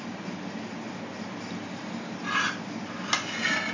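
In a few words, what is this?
spoon and pot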